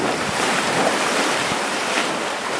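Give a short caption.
Steady rush and hiss of water streaming past the hull of a Beneteau First 31.7 sailing yacht under way, with wind on the microphone.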